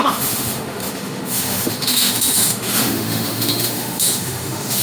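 Utility knife blade scraping along vinyl sticker lettering on a painted metal base: a few short, scratchy strokes of the blade trimming the decal.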